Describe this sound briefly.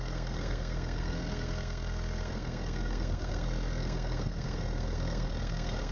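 Mercedes-Benz OM651 2.1-litre four-cylinder twin-turbo diesel running under way, heard from inside the engine bay with its mechanical noise to the fore.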